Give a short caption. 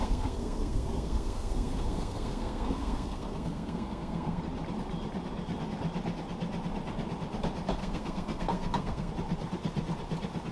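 A 750 mm narrow-gauge train running along the track, heard from on board: a steady rumble and rattle with occasional clicks from the wheels.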